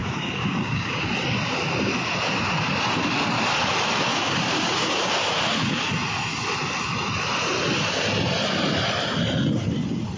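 Sea surf washing onto a beach, with a wave breaking and rushing in about halfway through, and wind buffeting the microphone.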